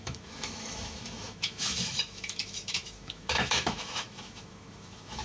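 Metal ruler handled on card over a wooden table: small taps and a scratchy pen stroke, then a loud clatter of knocks as the ruler is laid down about two-thirds of the way in, and another sharp knock at the end.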